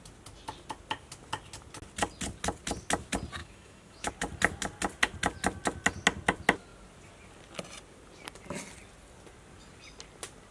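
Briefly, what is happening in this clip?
Cleaver chopping vegetables on a wooden cutting board.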